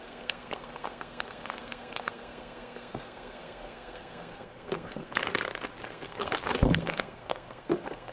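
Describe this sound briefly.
Plastic bag crinkling and crackling as gloved hands peel it open.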